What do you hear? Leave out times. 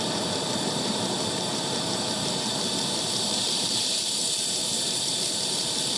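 Self-powered portable diesel air heater running steadily at temperature: the even rush of its burner and fans, with a steady high whine.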